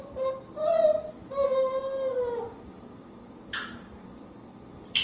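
African grey parrot making a run of short, whining whistle-like calls, the last one longer and falling in pitch, followed by two short sharp sounds.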